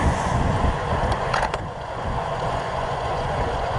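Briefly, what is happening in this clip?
Wind rushing over a bicycle-mounted action camera's microphone at about 30 km/h, with tyres hissing on wet pavement. The steady rumble is broken by a few faint ticks late on.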